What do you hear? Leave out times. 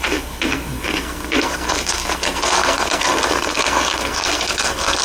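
Crinkling and rustling of a Koala's March biscuit box and its plastic inner wrapper being handled.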